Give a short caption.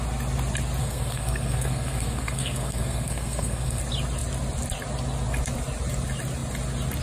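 Cat eating wet cat food from a plate: scattered faint clicks and smacks of chewing over a steady low background hum.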